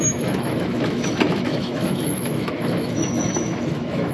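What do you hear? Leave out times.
Massey Ferguson 2100/2200-series square baler knotter working through a knot-tying cycle: a steady mechanical clatter of many small clicks and rattles over a low, even hum.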